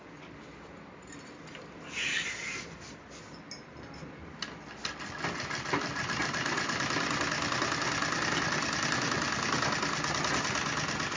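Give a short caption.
Sewing machine stitching a lining piece onto quilted fabric.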